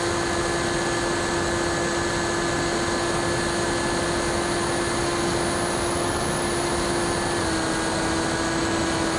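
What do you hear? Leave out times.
Brushless electric motor and propeller of a Bixler 2 model plane whining steadily, with a dense rush of air, as heard from a camera mounted on the plane.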